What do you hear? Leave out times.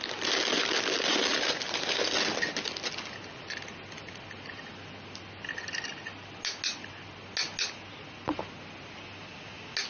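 Plastic packaging bag and a paper instruction leaflet crinkling as they are handled and unfolded, in three spells of rustling, with a few short sharp clicks in the quieter stretch between them.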